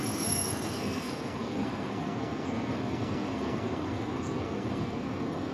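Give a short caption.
Steady rushing of wind and breaking surf.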